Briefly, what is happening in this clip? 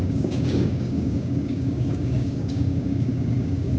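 Interior of a Helsinki metro car: the train's steady low rumble and hum.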